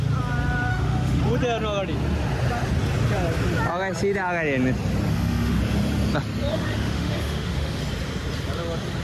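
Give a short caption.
Road traffic passing close by: a steady low rumble of vehicle engines and tyres.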